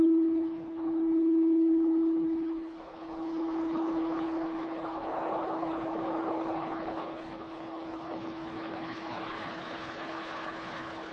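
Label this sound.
singing bowl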